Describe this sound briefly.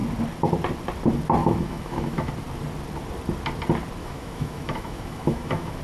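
Light, irregular clicks and taps of 3D-printer kit parts being handled and fitted by hand during assembly.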